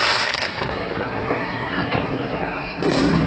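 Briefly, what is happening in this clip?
Fireworks going off, with scattered sharp bangs and crackles throughout.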